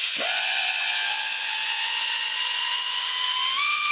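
A power tool drives the centre screw of a harmonic balancer puller, with a steady motor whine over a harsh, noisy edge. The whine rises slowly, then jumps to a higher pitch about four seconds in and holds.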